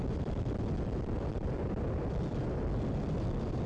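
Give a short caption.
Loud, steady wind rush buffeting the rider's microphone over a Yamaha MT-15 motorcycle's single-cylinder engine cruising at highway speed.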